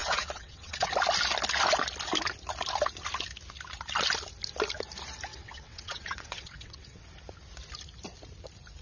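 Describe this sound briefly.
Hands squelching and sloshing in wet mud and muddy water while digging out a flooded eel hole.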